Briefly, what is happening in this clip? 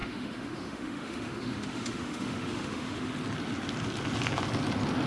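Twin-engine jet airliner taking off at a distance.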